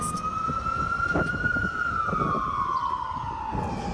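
An emergency vehicle siren wailing: its pitch rises slightly, then falls in one long, slow slide over a few seconds.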